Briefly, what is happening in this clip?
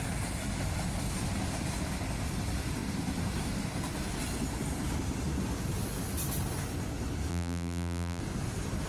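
Freight train of autorack cars rolling past at speed: a steady rumble of steel wheels on rail with clickety-clack over the rail joints.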